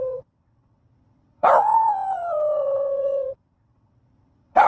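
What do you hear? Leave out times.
A dog howling.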